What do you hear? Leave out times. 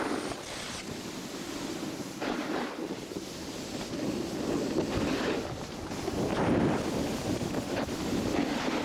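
Wind rushing over a camcorder microphone during a downhill ski run, mixed with the hiss of skis on snow.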